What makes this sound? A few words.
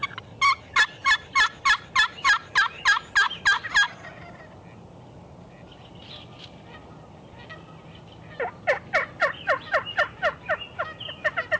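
turkey call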